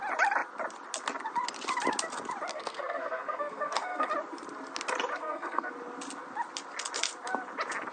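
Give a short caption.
Plastic building bricks clicking and clattering as they are picked from a cardboard box and pressed together.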